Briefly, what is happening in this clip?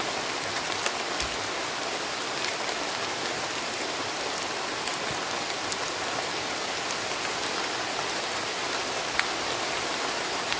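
Steady rain falling through teak trees: an even hiss with scattered light drop ticks.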